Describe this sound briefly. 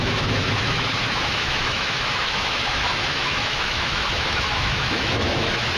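Heavy rain falling steadily.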